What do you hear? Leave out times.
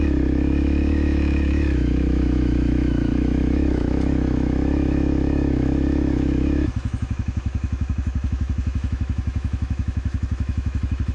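Motorcycle engine running under throttle.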